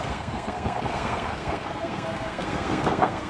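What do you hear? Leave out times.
Rumbling wind and handling noise on a handheld phone's microphone carried at a brisk walk.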